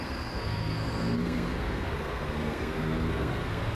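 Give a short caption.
Residential room tone: a steady low rumble and hiss.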